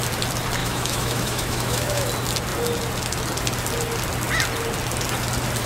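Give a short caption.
Steady rain falling onto a wet paved surface and its puddles, under a steady low hum.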